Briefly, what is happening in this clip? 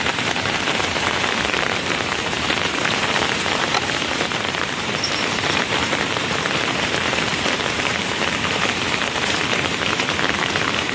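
Steady rain falling: an even hiss of countless small drop impacts, with no let-up.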